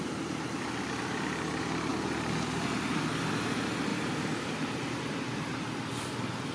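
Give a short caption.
Steady background noise: a low rumble with a hiss over it, unchanging throughout, of the kind distant road traffic makes.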